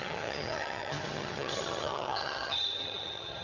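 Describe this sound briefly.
Live sound of an indoor futsal game in a large hall: players' voices calling out and the ball knocking on the wooden floor, with echo.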